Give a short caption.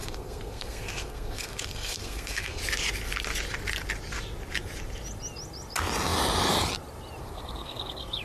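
Birds calling quietly.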